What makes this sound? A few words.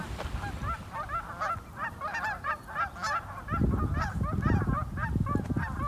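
goose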